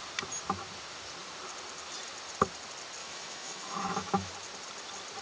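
Steady hiss with a thin high-pitched whine, broken by four short clicks and knocks as hands work a hook out of a largemouth bass's mouth; the sharpest click comes a little before the middle.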